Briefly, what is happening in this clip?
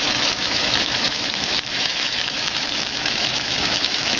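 Chicken breasts and diced onion frying in oil in a nonstick frying pan: a steady sizzle.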